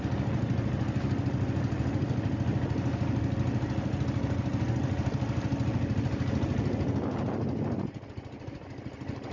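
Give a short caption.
Small engine of a motorised outrigger boat (bangka) running steadily under way at sea.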